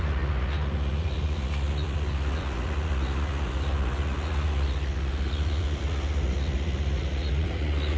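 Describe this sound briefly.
Outdoor ambience dominated by a steady low hum, with a few faint short ticks and chirps over it.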